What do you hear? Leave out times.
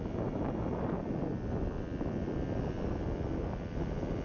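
Steady wind rush buffeting a helmet-mounted microphone on a KTM Duke motorcycle riding at road speed, with the engine's note buried under it.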